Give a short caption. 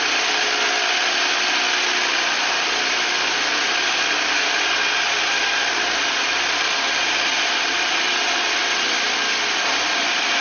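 Electric walk-behind floor stripper running steadily, its blade peeling a strip of vinyl floor covering up off the concrete.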